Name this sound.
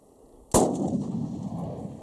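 rifle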